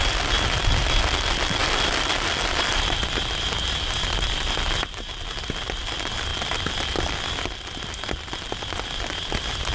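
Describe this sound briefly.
Steady heavy rain falling on a tarp shelter and the surrounding grass and leaves, with single drops ticking sharply through the hiss.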